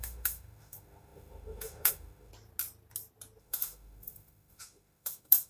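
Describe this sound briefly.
Light, irregular clicking and clinking as yarn is hand-knitted: knitting needles tapping and glass bangles knocking on the wrists as the hands work stitches.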